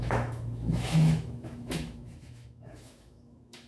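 Plastic bag of peat moss rustling as peat moss is shaken out of it into a wheelbarrow, with a few knocks in the first two seconds, then quieter toward the end.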